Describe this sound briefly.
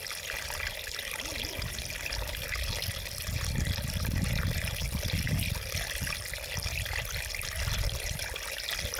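Small mountain stream babbling and trickling over rocks, a steady rush of water.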